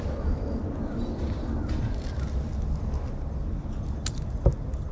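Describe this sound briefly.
A few scattered light clicks and knocks as a metal claw back scratcher on a pole taps the concrete and is batted and grabbed by a cat, over a steady low rumble.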